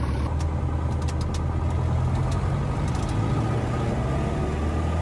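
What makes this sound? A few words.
aircraft engine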